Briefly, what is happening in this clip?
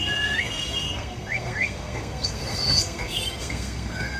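Cockatiel giving short rising whistles and chirps, mostly in pairs, over a low background hum.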